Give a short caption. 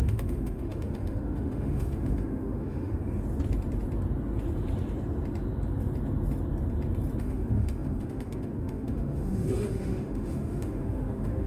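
Steady low rumble of a car driving on the road.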